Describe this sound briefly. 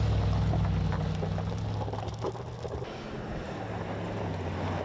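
Mercedes-AMG G 63's twin-turbo V8 running steadily at low revs under load, with gravel and stones crunching under the tyres.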